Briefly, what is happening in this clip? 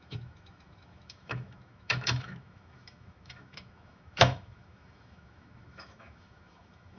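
Metal lathe spindle running with a rising whine while a centre drill spots the face of an aluminium block.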